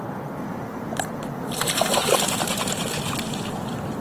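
Water splashing and trickling around American coots swimming and diving on a pond. The water is quiet at first, then a busy run of small splashes starts about two seconds in.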